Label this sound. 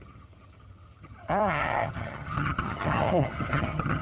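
hand saw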